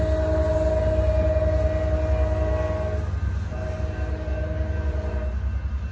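Amtrak San Joaquin passenger train pulling away, sounding its horn in long blasts: one of about three seconds, a second of about two seconds, and a third starting near the end, over the steady low rumble of the train.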